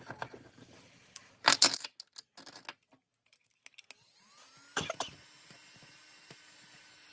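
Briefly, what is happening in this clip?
A pen tip scratching the coating off a paper scratch-off card, a run of fine, quick scratches.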